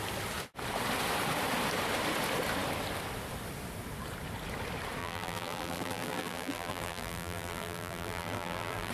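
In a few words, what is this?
ocean waves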